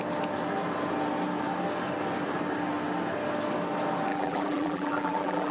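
Steady mechanical hum and rumble as the Tamar-class lifeboat is winched up the slipway on its cable into the boathouse, with a few faint clicks.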